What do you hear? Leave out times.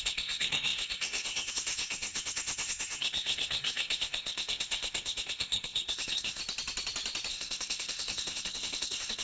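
Lovebird ngekek: a long, unbroken, very rapid high-pitched chattering trill, loud throughout.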